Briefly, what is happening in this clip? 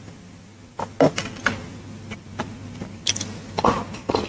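A person sipping and slurping green chutney from a small steel bowl.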